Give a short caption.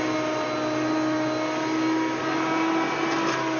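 Hoover PowerMax upright vacuum cleaner running with a steady motor whine while vacuuming up pieces of rotted acorn.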